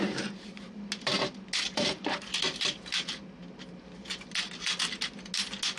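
Plastic parts of a Kamen Rider Wizard Wizardragon toy and its Machine Winger bike clicking and clacking as they are handled and fitted together: irregular sharp clicks, some coming in quick runs.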